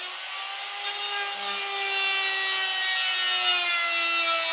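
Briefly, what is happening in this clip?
Handheld electric rotary tool running at high speed, its burr grinding and carving wood.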